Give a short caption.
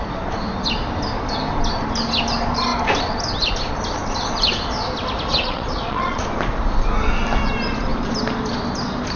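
Small birds chirping and singing over and over, with a few sharp knocks and thuds as things are set down.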